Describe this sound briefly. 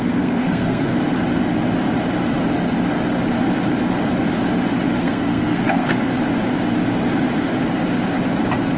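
JCB backhoe loader's diesel engine running steadily as the backhoe arm works the drain.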